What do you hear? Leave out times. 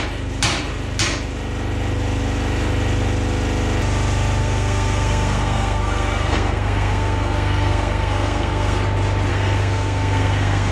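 The wool press's hydraulic power unit running with a steady hum, broken by quick runs of sharp hammer knocks on metal.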